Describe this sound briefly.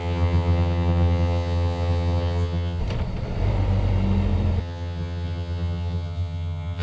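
Motorcycle engine running while riding, heard from on the bike.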